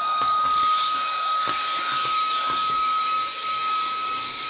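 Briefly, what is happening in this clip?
VTOMAN ToolCore V22 cordless handheld vacuum starting up.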